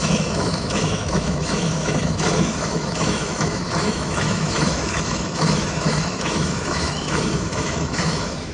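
Hand-milking: rhythmic squirts of milk, drawn by alternating hand strokes, hissing into the froth of a steel pail that is nearly full.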